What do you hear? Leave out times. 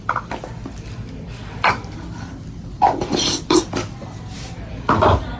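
Small plastic acrylic-powder jars and their lids clicking and clacking as they are handled and put away, with paper towel rustling: about a dozen short, irregular knocks and scrapes.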